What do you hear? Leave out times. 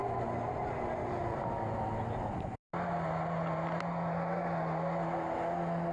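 Off-road vehicle engines working through deep mud in three spliced clips. First a 4x4 straining.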